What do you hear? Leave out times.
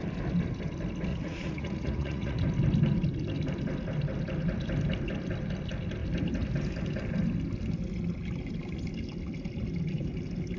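Spring water trickling steadily into a small koi pond.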